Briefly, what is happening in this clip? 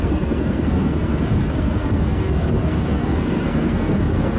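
Several Bell UH-1 'Huey' helicopters flying, a steady, loud rotor chop with turbine noise.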